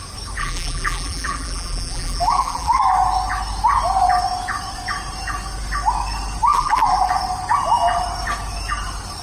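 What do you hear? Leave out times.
Birds calling.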